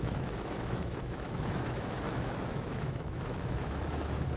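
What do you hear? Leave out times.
Car interior.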